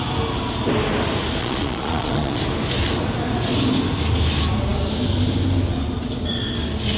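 A hand rubbing and smoothing powder in a shallow plate: a run of soft, uneven scraping strokes.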